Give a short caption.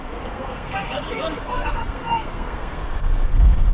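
Voices of players and onlookers calling and shouting across an open football pitch, over a steady low rumble of wind on the microphone.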